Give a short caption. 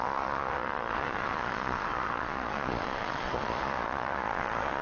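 Double-stack container train cars rolling over a railway bridge: a steady rumble of steel wheels on rail.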